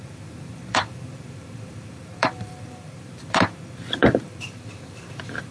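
Four or five sharp computer mouse clicks, spaced irregularly over a few seconds, against near silence.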